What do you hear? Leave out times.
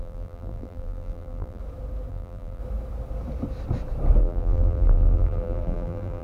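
Engine and road rumble inside a car's cabin, picked up by a dashcam as the car creeps forward in traffic.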